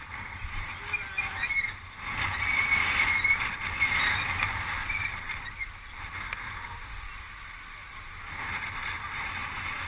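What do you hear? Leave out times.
Wind buffeting and road rush on the microphone of an action camera riding with a bunch of road cyclists.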